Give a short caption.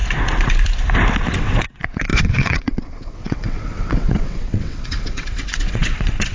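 Wind buffeting a head-mounted action camera's microphone as the wearer moves about, mixed with many sharp knocks and rattles from footsteps and handled paintball gear.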